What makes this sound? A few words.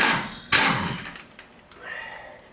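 impact wrench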